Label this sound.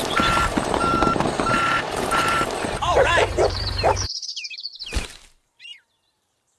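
reversing alarm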